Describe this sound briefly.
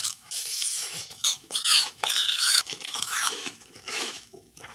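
Crisp raw apple being bitten and chewed close to the microphone: wet, crackling crunches. The chewing comes in two long loud spells.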